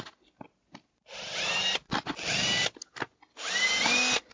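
Cordless drill running in two bursts, its motor whine rising in pitch as it spins up, boring into the insulated wall of a heat-treating oven. There are a few light clicks of handling between the bursts.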